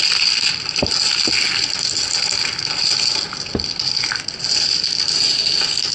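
Dried soap shavings crushed and crumbled between the fingers: a dense, crisp crackling and crunching, with a few sharper clicks.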